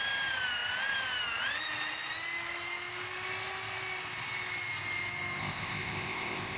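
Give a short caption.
Electric rotary car polisher running with a steady high whine while its pad buffs painted car bodywork.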